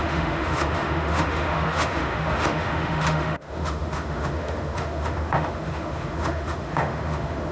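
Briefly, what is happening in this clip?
Kitchen knife chopping peeled ginger on a plastic cutting board: quick, light taps.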